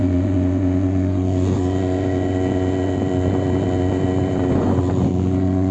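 Small outboard motor running at a steady speed, pushing the boat along, with one even engine note that does not rise or fall.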